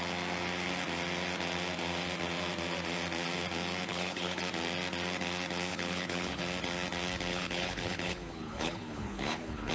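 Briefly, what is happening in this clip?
Honda CBR150R single-cylinder four-stroke engines held at high revs during a rear-tyre burnout, a steady drone.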